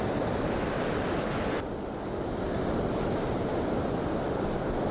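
Ocean surf washing onto the beach, a steady rush of breaking waves whose hiss eases for a moment about two seconds in and then builds again.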